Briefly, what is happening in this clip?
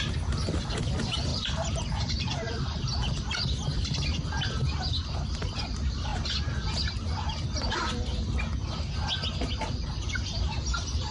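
Chickens clucking, with many short, sharp calls scattered through, over a steady low rumble.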